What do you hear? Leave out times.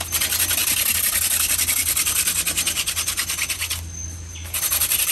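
Wooden hand-drill spindle spun back and forth between the palms on a wooden hearth board, making a fast, rasping friction grind.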